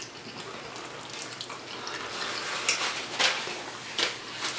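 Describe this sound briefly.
Close-up eating sounds: wet chewing and lip smacks with occasional clicks of forks against plates.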